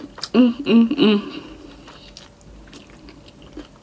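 A woman's voice making three short hummed sounds, rising and falling, about half a second in while she chews. After that come faint wet mouth sounds and a few small clicks.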